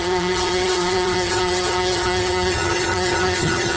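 Corded electric palm sander running at a steady whine, its pad sanding cured body filler with 120-grit paper. A few low knocks come through as the pad presses and shifts on the surface.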